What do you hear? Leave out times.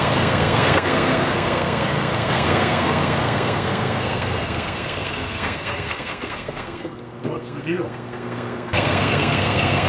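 Dodge crew cab truck's carbureted V8 running poorly, with a steady low drone, because of a bad vacuum leak that keeps it from holding an idle on its own.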